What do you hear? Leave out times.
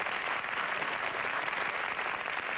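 Studio audience applauding.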